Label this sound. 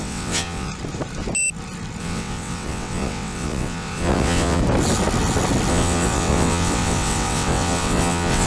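wind noise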